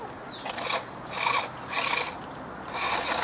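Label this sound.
chicken pecking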